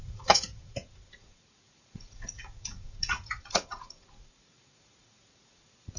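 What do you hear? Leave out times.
Clicks and knocks of a desktop PC power supply's sheet-metal case and circuit board being handled and shifted on a workbench, with low rubbing and bumping underneath.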